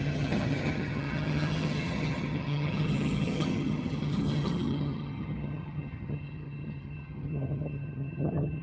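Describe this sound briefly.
Freight train of coke hopper cars rolling past close by: steel wheels clattering and rumbling over the rails.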